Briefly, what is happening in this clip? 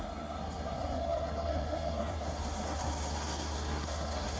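Class 67 diesel-electric locomotive, a two-stroke V12, drawing into a station, its engine drone growing steadily louder as it approaches and passes.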